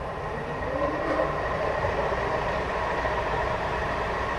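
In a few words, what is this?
mill-drill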